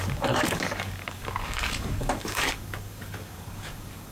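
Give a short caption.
Diamond-plate metal door with a hidden latch being worked and swung open: scattered clicks and rattles from the latch and door.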